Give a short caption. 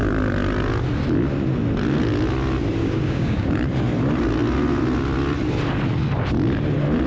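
Dirt bike engine ridden hard, its pitch rising and falling again and again with throttle and gear changes through the lap.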